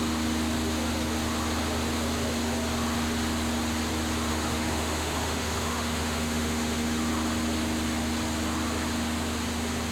Stockum, Düsseldorf, Deutschland - düsseldorf, trade fair, hall 16
Inside hall 16 of the Düsseldorf trade fair during the DRUPA. Soundwalk through the hall recording the sound of of different kind of printing machines.
soundmap nrw - social ambiences and topographic field recordings
Düsseldorf, Germany